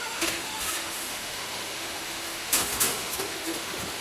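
A few sharp metallic clicks and knocks from handling parts on a stainless-steel frame, the loudest two close together about three seconds in, over a steady hiss of workshop background noise.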